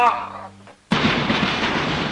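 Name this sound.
restaurant grill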